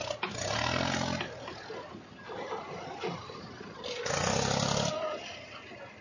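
Mahindra 275 DI tractor's three-cylinder diesel engine pulling a loaded soil trolley, revving up in two surges, about half a second in and again about four seconds in, with quieter running in between, then fading as it moves away.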